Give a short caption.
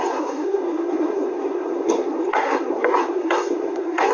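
Shrimp and crab shells cracking and being pulled apart by hand, sharp clicks in clusters, over a steady low hum.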